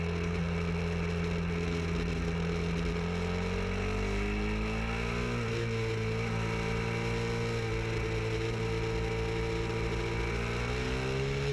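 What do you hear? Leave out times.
KTM 690 Duke's single-cylinder engine running hard at high revs, heard from on the bike.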